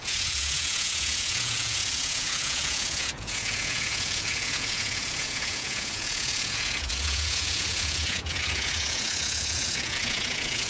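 80-grit sandpaper rubbed by hand over the edge of an alloy wheel rim, a continuous scratchy rasp, to grind out deep curb-rash scratches. It breaks off briefly three times.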